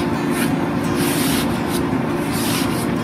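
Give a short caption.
Dry Norwex EnviroCloth microfibre cloth rubbed in short strokes along a painted windowsill, a series of soft, irregular swishes, over a steady low hum.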